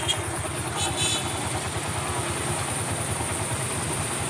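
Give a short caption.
Jeepney's diesel engine running steadily with a rapid, even chugging, heard from inside the passenger cabin.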